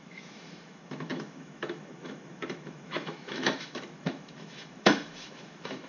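Irregular light clicks and knocks of a metal mounting bracket being handled and set down on the plastic back of a monitor, with one sharper knock about five seconds in.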